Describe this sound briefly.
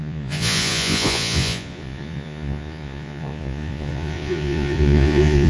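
Wind buffeting the microphone.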